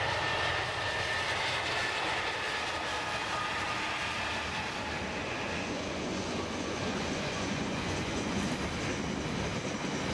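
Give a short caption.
A diesel-hauled coal train passing close by. The locomotive comes first.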